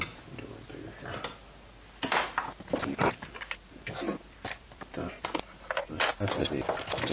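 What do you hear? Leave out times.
Scattered clicks and knocks of hard plastic and metal as a Stihl 180C chainsaw is handled while its replacement handle is fitted.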